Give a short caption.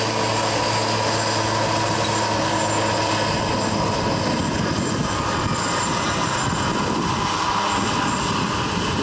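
Scale model Hughes 500 radio-controlled helicopter running and lifting off into a low hover: a steady high-pitched tone over the rushing of the rotor blades.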